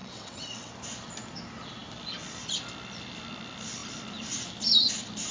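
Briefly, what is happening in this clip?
Small songbirds giving scattered short chirps and call notes.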